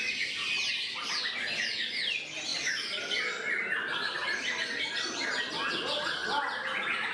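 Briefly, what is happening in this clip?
White-rumped shama singing in its contest cage among many other caged songbirds singing at once, making one continuous, dense mass of rapid chirps, trills and whistles with no pause.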